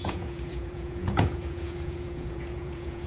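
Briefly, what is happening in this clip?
A few sharp knocks at uneven intervals, about five in all, over a steady low hum.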